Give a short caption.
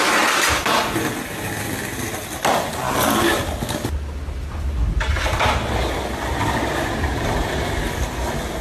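A skateboard rolling over a tiled floor, its wheels rumbling.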